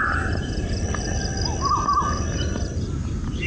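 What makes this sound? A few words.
bird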